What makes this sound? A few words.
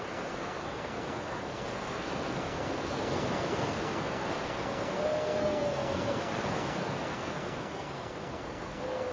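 whale call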